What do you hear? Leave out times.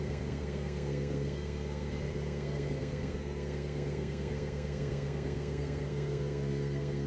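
Honda CBR1100XX Blackbird's inline-four engine idling steadily on its first start-up.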